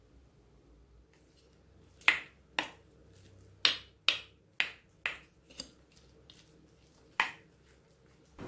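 Wooden spoon knocking against the bowl while mixing rice with fried eggs and soy sauce: about eight sharp knocks at uneven intervals, starting about one and a half seconds in.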